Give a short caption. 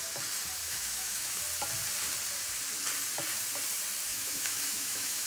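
Ground beef with diced celery and onion sizzling in a nonstick skillet, stirred with a wooden spatula: a steady frying hiss with frequent scrapes and taps of the spatula against the pan.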